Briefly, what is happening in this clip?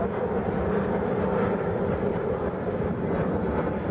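An Airbus A350-900 airliner's two Rolls-Royce Trent XWB turbofan engines at takeoff thrust, a loud, steady jet noise as the airliner climbs out just after lift-off.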